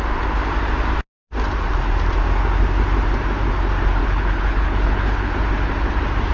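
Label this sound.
car engine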